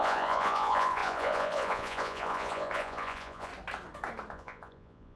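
Comedy club audience applauding and laughing after a punchline, the clapping dying away over about five seconds and then cut off abruptly.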